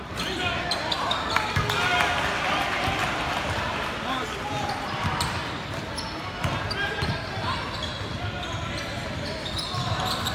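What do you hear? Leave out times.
Indoor basketball game sounds: spectators and players talking and calling out over the ball bouncing on the hardwood floor, with sneakers squeaking.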